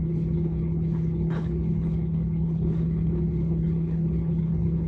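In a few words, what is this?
airliner cabin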